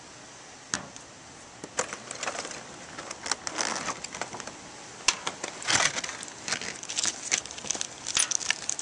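Clear plastic packaging crinkling, rustling and clicking in irregular bursts as a boxed model airliner is unpacked, over a steady background hiss.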